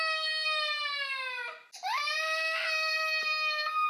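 A young child crying in two long, high wails, each held at a steady pitch for about two seconds and dropping off at the end; the second starts about two seconds in.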